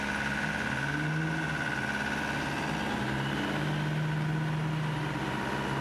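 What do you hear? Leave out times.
Off-road vehicle engine running during a winch recovery.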